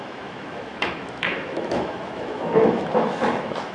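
Pool cue striking the cue ball about a second in, then the sharper click of cue ball on object ball, followed by a few softer knocks as the ball goes into the pocket, over quiet hall ambience.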